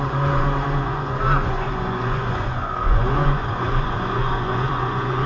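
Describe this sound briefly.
Outboard motor of a homemade Glen-L Super Spartan hydroplane running at speed.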